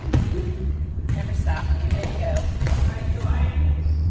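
A ball bouncing on a hardwood gym floor: a handful of sharp thumps at uneven intervals, over a steady low hum and faint voices in a large hall.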